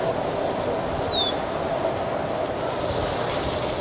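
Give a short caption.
A bird calling.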